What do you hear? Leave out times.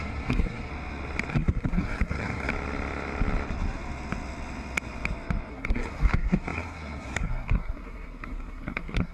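Small 60/80cc motor bike engine running under way.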